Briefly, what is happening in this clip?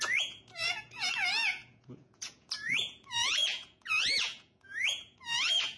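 Indian ringneck parrot giving a rapid run of short, shrill whistled calls, each sweeping up and wavering in pitch.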